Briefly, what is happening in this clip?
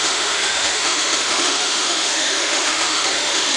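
Small petrol engine of a handheld garden power tool, a line trimmer or hedge trimmer, running steadily at working speed while cutting back invasive vine and weeds.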